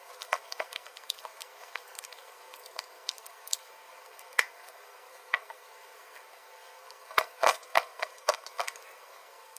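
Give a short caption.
Crunching bites and chewing of a white clay bar, a soft, powdery baked clay, in runs of quick sharp crunches with quieter chewing between.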